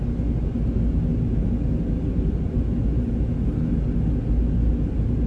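Diesel engine of a 2020 Freightliner Cascadia semi truck running steadily, a low rumble heard from inside the cab.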